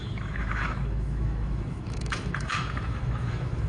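Light handling noise with a few sharp clicks, the loudest about two and a half seconds in, over a low steady hum.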